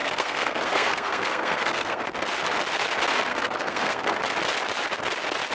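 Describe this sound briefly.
SJ night train moving along the track, heard at a carriage window: a steady rush of noise full of dense, irregular crackling.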